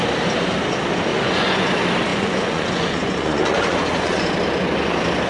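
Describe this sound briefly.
Idling semi-truck diesel engine running steadily.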